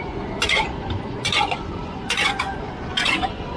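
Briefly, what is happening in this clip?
Steel utensils clinking as a dosa cook's spoon and spatula strike steel containers and the griddle.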